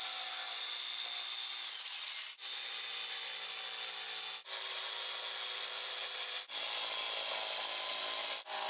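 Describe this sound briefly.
Corded jigsaw cutting through a plywood board in a string of long runs, with brief pauses between them.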